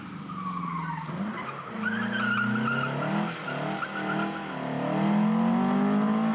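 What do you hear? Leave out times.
Rally cars driven flat out on a tarmac stage, one after another. Their engines rev up and drop back again and again through gear changes and lifts.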